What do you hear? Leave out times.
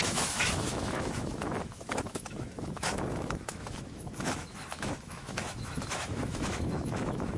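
An eventing mare galloping cross-country over grass: a steady run of hoofbeats, heard from the rider's helmet camera.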